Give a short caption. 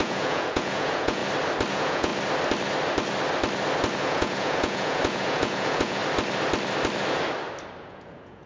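Ruger PC Charger 9mm semi-automatic pistol firing in quick strings.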